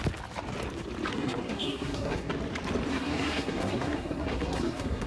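Street noise: wind rumbling on the microphone over passing traffic, with scattered clicks and knocks throughout.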